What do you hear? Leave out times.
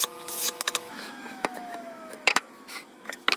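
Clamps, tools and a wooden board being handled on a workbench: a run of sharp clicks, knocks and metallic clinks.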